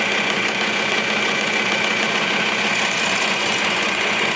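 Serger (overlock sewing machine) stitching steadily at high speed. It stops abruptly near the end.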